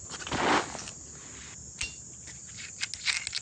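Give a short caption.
Metal carabiner clicks and nylon strap and rope rustling as a locking carabiner is clipped onto a tree strap.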